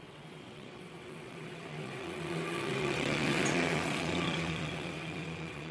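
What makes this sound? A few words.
motor vehicle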